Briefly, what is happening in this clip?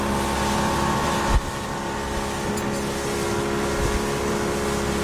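Small fishing boat's motor running steadily under way, a constant hum of several tones over water rushing past the hull, with wind buffeting the microphone.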